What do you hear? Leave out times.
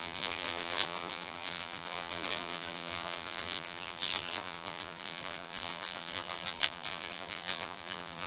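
Small campfire of kindling crackling and snapping steadily as it catches.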